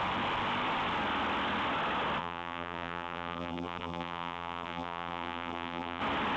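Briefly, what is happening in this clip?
Onboard sound of a dirt-track cross kart's engine running hard under race throttle, loud and overdriven, with its pitch rising and falling through the corners over a constant rush of wind and rough-track noise.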